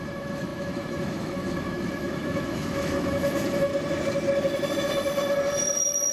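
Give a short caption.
Heritage electric tram rounding a curve, its wheels squealing on the rails in a steady high tone over a low rolling rumble.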